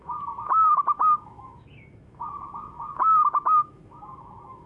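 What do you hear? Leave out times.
A small-voiced local zebra dove (perkutut) cooing.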